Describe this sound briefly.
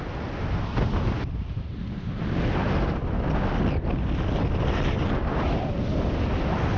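Wind rushing over the camera microphone of a skier at speed, with skis scraping and chattering on firm, tracked snow.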